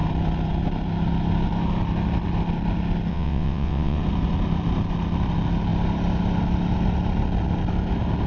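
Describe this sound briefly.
Norton Commando 961's parallel-twin engine running steadily under way, heard from the saddle.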